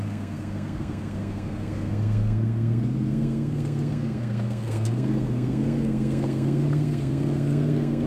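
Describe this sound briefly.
Toyota 100 series Land Cruiser's V8 engine running in low range as the four-wheel drive crawls up a rutted rock step.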